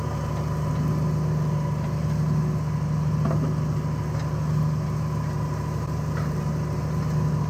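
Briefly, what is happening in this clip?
Tractor engine running, heard from inside the cab.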